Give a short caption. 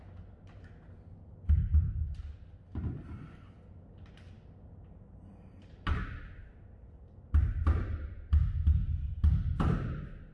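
Claw hammer striking overhead on the pins that hold a reefer trailer's air chute to the ceiling, each blow echoing inside the empty metal trailer box.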